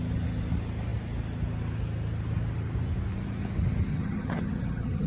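A car engine idling steadily with a low, even hum. Two light clicks come near the end.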